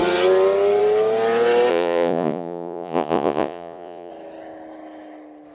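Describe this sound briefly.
Lamborghini Aventador S V12 with a decat Capristo exhaust accelerating hard.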